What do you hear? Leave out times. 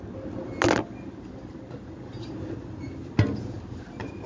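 Someone climbing a truck's steps with a phone in hand: several sharp knocks and bumps.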